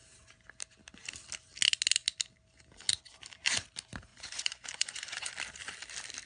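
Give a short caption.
A padded plastic mailer being handled and torn open: crinkling and crackling plastic.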